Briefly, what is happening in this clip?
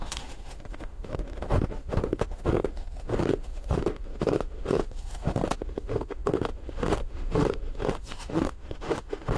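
Crushed ice being bitten and chewed right at a clip-on microphone.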